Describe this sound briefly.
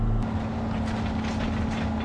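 John Deere 7810 tractor's six-cylinder diesel running steadily under load while moldboard plowing, heard in several cut-together clips with the drone shifting in pitch at each cut.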